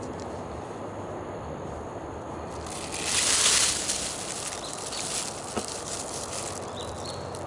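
Thin plastic bag crinkling and rustling as it is handled and knotted shut, loudest for about a second around three seconds in, with lighter crackles after. A steady outdoor background noise runs underneath.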